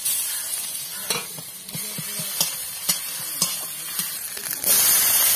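Onions and spices frying in oil in a metal wok, stirred with a metal spatula that clicks and scrapes against the pan about every half second. About four and a half seconds in, chopped vegetables go into the hot oil and a loud, steady sizzle starts.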